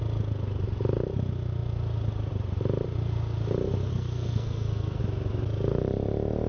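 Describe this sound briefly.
Sport motorcycle's engine running at low revs as the bike rolls slowly.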